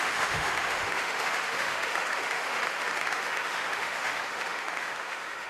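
Audience applauding, a steady patter of many hands clapping that gradually begins to fade toward the end.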